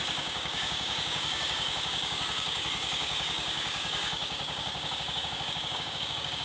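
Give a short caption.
Sawmill's vertical band saw running and cutting through a teak log: a steady high whine over a raspy sawing noise, with the drive motor's drone underneath.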